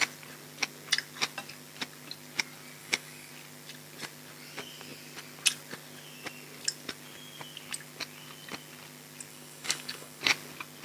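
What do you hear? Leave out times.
Close-up mouth sounds of eating raw-shrimp koi salad with fresh leafy greens.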